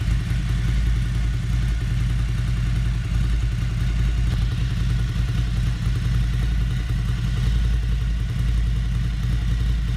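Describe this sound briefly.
Ducati Scrambler Cafe Racer's air-cooled L-twin running through an SC Project S1 exhaust.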